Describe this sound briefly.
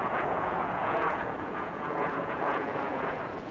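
Blue Angels F/A-18 Hornet's twin F404 turbofan engines at high power as the jet climbs vertically.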